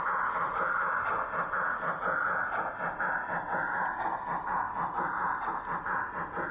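Model train passenger coaches rolling past close by, their wheels running on the track with a steady rumble and a run of clicks over the rail joints, growing slowly fainter.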